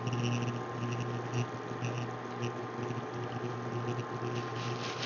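Sugar syrup boiling hard in a saucepan on an induction burner as it nears 300°F, the hard-crack stage: a steady bubbling fizz with small crackles. Under it, a steady hum and a thin high whine from the induction burner.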